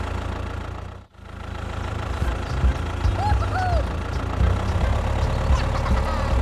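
Tractor engine running with a steady low drone. It cuts out for a moment about a second in, and a second engine sound comes back in, chugging low and unevenly and louder.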